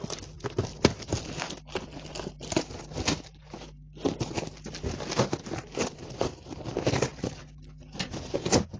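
A cardboard box wrapped in plastic film and packing tape being cut with scissors and torn open: an irregular run of crinkling, crackling and ripping.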